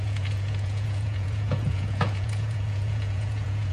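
Sliced button mushrooms frying in butter and oil in a pan: a soft, steady sizzle with a few small pops, over a steady low hum.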